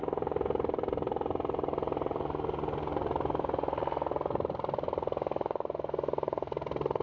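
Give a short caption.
Radio-controlled scale model helicopter, built as an AS350 Écureuil, in flight: its engine and rotor run continuously.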